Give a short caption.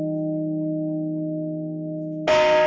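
Church bells in the belfry tolled by hand.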